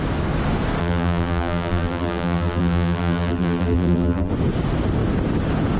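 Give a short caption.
Heavy, steady wind noise on a camera microphone carried on a moving motorcycle at road speed, with the motorcycle's engine note faint underneath.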